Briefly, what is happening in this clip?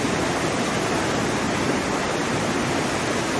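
Steady rushing of water: an even, unbroken wash of noise with no rise and fall of separate waves.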